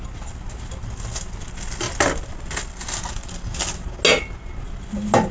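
Plastic bag rustling as it is handled, then a sharp clank of a stainless steel bowl past the middle, ringing briefly, and a lighter knock near the end.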